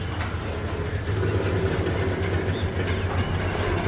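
Double-stack container well cars rolling past on the rails: a steady low rumble of steel wheels, with a couple of sharp clicks as wheels cross rail joints.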